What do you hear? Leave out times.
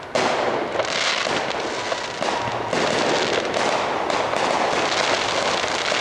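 Aerial fireworks shells bursting one after another, each sudden bang trailing off.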